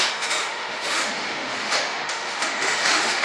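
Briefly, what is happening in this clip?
A string of irregular knocks, taps and scrapes as a paper cup and tools are handled on a workbench, over a steady background hiss.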